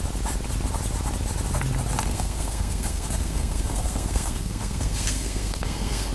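Ballpoint pen writing on notebook paper: faint, continuous scratching made of many short strokes and small taps as words are written.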